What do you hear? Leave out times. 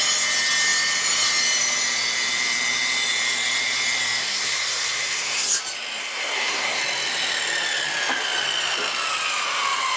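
Electric miter saw cutting through a thick block of pine, the motor whining under load as the blade grinds through the wood.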